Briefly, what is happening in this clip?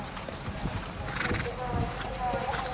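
Horse cantering on grass turf, its hoofbeats coming as irregular low knocks, with distant voices in the background.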